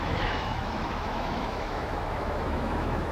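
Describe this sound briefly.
Steady street traffic noise, with vehicle engines running close by and no single event standing out.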